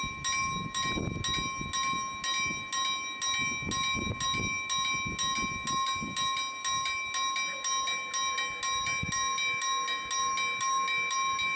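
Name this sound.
crossing bell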